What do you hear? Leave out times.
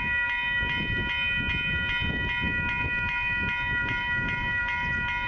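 Railroad grade-crossing warning bell ringing continuously in a fast, even beat while the gates are down, signalling an approaching train.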